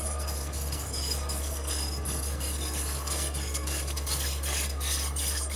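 Komatsu D41E crawler bulldozer's diesel engine running steadily under load as it pushes gravel with its blade, with its steel tracks clanking and the gravel crunching in a rapid, irregular clatter.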